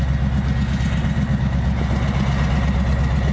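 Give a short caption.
PzH 2000 self-propelled howitzer's diesel engine idling steadily.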